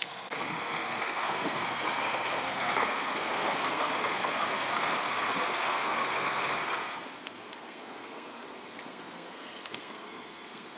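Steady rush of water, loud for about seven seconds, then cutting off suddenly to a quieter background hiss.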